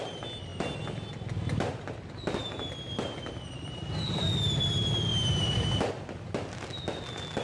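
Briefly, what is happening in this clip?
Fireworks going off overhead: a busy run of pops and bangs, with four whistling rockets whose whistles each slide down in pitch.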